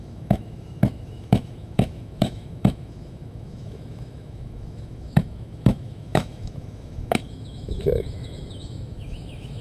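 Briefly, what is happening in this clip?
Pine wood being chopped into chunks.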